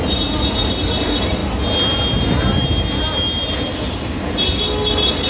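Metro train running along the platform with a steady low rumble and a thin high wheel squeal that comes and goes three times.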